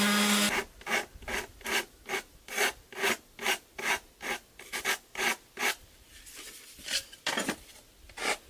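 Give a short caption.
A power tool runs steadily, and for much of the time a random orbital sander hums on plywood.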